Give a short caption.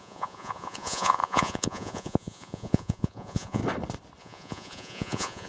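Irregular clicks, knocks and scuffing from a phone being handled close to its microphone, with fingers brushing it and shoes scraping on gravel.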